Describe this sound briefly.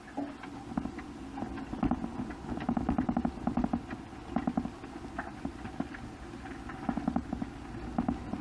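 Suzuki GSX-R750's inline-four engine running with a steady, muffled hum as the motorcycle moves off slowly.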